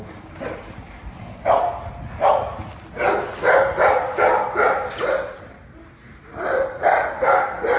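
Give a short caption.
American bully dogs barking in short single barks.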